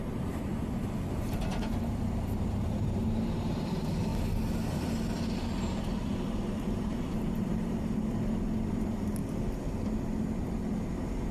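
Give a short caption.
Steady engine and tyre rumble of a moving car, heard from inside the cabin.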